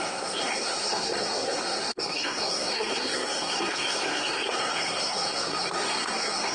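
Steady high-pitched insect chorus with a slight pulsing, over a soft outdoor background. A few faint brief clicks or snaps come in the middle, and the sound drops out for an instant about two seconds in.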